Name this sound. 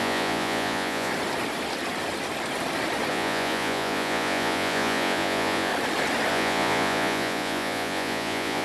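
rain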